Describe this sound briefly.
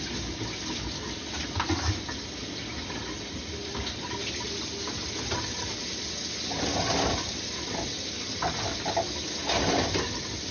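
Kitchen faucet running into a stainless-steel sink as dishes are washed.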